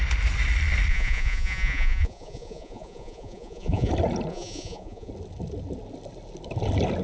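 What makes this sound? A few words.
scuba regulator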